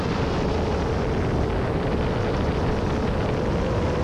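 Steady rushing noise with a faint hum that dips and rises slightly in pitch: a distant 7-inch FPV quadcopter's motors and propellers heard from the ground.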